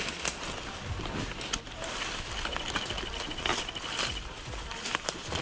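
Footsteps and gear rustling through brush and leaf litter on a patrol, a steady scatter of crackles and crunches. About two seconds in, a high, evenly pulsing trill from wildlife runs for roughly two seconds.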